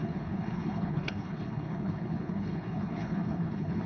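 Steady low drone of a kitchen cooker hood fan running, with a couple of light knocks of a wooden spatula against the frying pan as rice and bell pepper are stirred.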